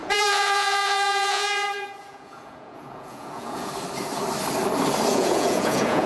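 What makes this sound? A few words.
diesel locomotive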